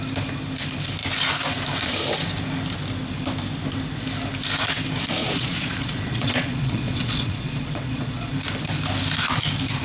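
Release liners being peeled off strips of double-sided tape on a paper page: intermittent crinkling and rustling with light clicks, strongest about one to two seconds in, about five seconds in and near the end.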